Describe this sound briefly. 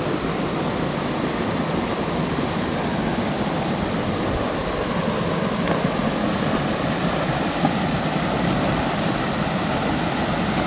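Steady rush of fast water cascading over rocks in a mountain creek.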